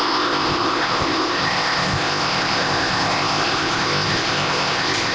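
Steady electric motor running with a constant hum and a hiss over it, from a kitchen appliance in use.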